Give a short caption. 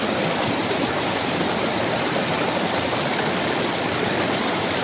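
Shallow rocky stream rushing and splashing over stones in small rapids: a steady rush of water.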